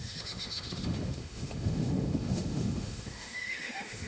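A horse loping on soft arena dirt, its hoofbeats mixed with a low rumble. A horse whinnies with a high, wavering call in the first second, and a short rising call comes near the end.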